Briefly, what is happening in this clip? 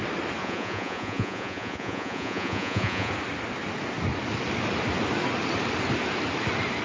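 Small waves breaking and washing up the shore, a steady rush that swells and eases.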